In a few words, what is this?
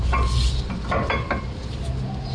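ratchet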